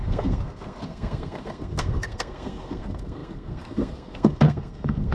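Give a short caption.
Low wind rumble on the microphone, with a series of sharp plastic clicks and knocks as a rocker switch is pressed into a carbon-fibre helm panel and a chartplotter display is handled.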